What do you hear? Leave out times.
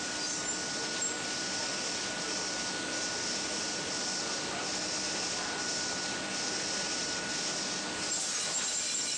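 Industrial laundry machinery, flatwork ironers and presses, running: a steady mechanical din with a constant high-pitched whine.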